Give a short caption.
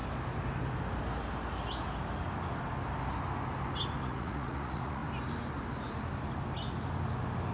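Small songbirds chirping in short, high notes scattered throughout, over a steady outdoor background hum.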